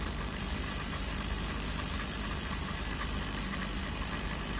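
MerCruiser 4.3 L V6 inboard engine running steadily at idle, with one plug lead firing across an adjustable spark tester set to a very wide gap. The tester's spark snaps rapidly and misses a few sparks now and then, while the Delco EST ignition keeps the engine running.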